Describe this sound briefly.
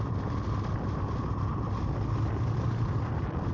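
Steady vehicle engine running under way with loud wind noise on the camera's microphone.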